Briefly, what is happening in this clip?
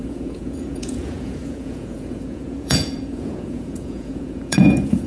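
Glass dishes clinking as they are set on a table.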